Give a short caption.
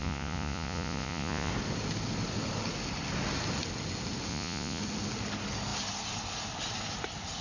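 Chicken sizzling in a titanium pan over an MSR Pocket Rocket 2 gas canister stove, with steady road traffic behind.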